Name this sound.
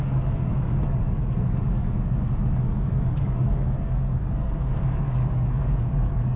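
race car engine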